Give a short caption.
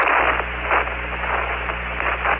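Hiss and static of the Apollo 15 lunar-surface air-to-ground radio link between transmissions, with a low steady hum beneath.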